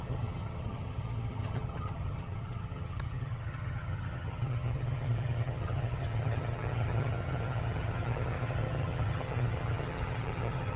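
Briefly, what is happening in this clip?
Diesel engines of heavy earthmoving machines running steadily, a deep low engine drone.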